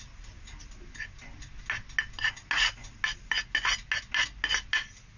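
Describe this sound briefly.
Flour slides softly out of a bowl into a fine-mesh metal sieve.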